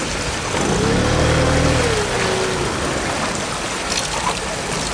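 Steady rush of river water around a drifting boat. About a second in, a low motor hum joins it for a couple of seconds; its pitch rises slightly, then slides down and fades.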